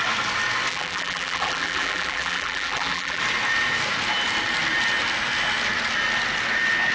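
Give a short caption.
HO-scale model freight train rolling along the track: a steady whir of small metal wheels on the rails, with a thin steady high whine running through it.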